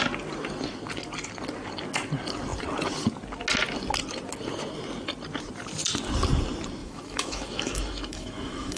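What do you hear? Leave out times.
Biting and chewing of peeled mandarin orange segments.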